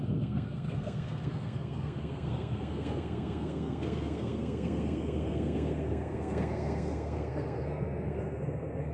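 Subak Raftar passenger coaches and power vans rolling past as the train departs: a steady rumble of wheels on the rails over a low, even hum, swelling a little about halfway through as the power vans go by.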